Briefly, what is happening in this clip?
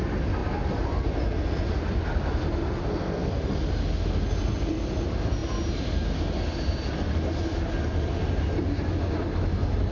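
Freight cars rolling past at close range.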